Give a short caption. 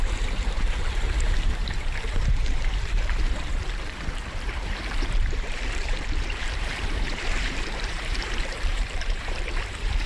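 Muddy floodwater sloshing and swishing around someone wading through it, over a steady low rumble.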